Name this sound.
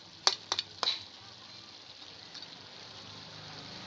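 stir-frying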